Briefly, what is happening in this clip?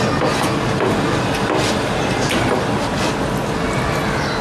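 Eating by hand: scattered sharp clicks and smacks of fingers on a ceramic plate and of chewing, a few at a time, over a steady hum from an electric table fan.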